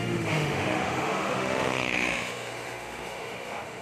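A motor vehicle drives past close by on the road, its engine note loud through the first two seconds and then falling away into steady background traffic.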